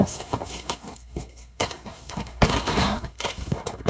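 Packing tape being picked at and torn on a cardboard box: irregular scratching and tearing with a few sharp clicks.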